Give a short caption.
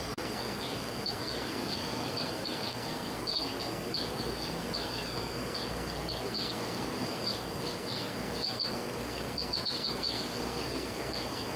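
Small songbirds chirping: many short, high chirps in quick irregular clusters, over faint steady background noise.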